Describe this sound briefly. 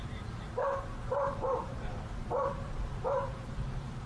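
A dog barking in short, separate barks, about eight of them, often in pairs or threes, over a steady low hum.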